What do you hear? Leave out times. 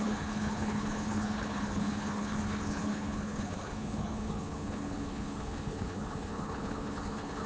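Hitachi hydraulic excavator's diesel engine running steadily while it digs soil and loads it into a dump truck, the hum shifting slightly in pitch now and then as the load changes.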